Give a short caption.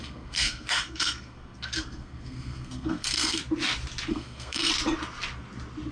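Click-type torque wrench on the cylinder-head bolts during the first 30 Nm tightening stage, giving two groups of about three sharp clicks as it breaks at the set torque, with short rasping ratchet strokes between pulls.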